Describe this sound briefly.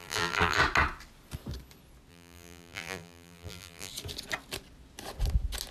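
Handling noise of trading cards and a foil card-pack wrapper.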